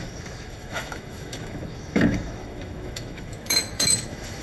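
Metal hand tools clinking under a car while its underbody splash shield is being unfastened. There is a dull knock about two seconds in, then two sharp, ringing metallic clinks in quick succession near the end.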